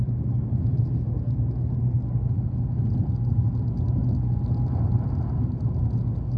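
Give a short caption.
Steady low rumble and hum inside a moving Shinkansen train car.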